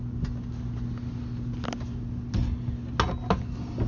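A few short, light knocks and clicks of someone moving about and handling things in a small room, over a steady low hum.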